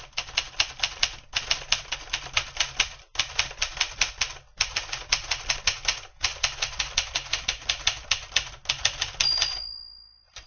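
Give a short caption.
Manual typewriter typing in rapid bursts of key strikes with short pauses between them.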